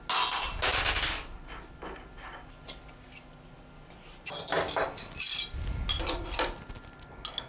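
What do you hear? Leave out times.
Metal clinks and knocks from a tool change on a CNC router spindle: spanners on the collet nut and parts being handled.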